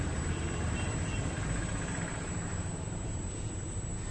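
Steady background hum and hiss with a constant high-pitched whine; no distinct event.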